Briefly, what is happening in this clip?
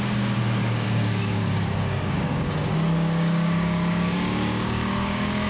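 Plymouth Duster race car's engine heard from inside the cockpit during a race, loud throughout.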